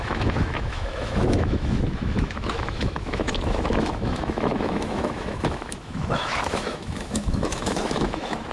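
Mountain bike ridden over a trail: wind buffeting the microphone and tyre rumble, with many irregular rattling knocks from the bike.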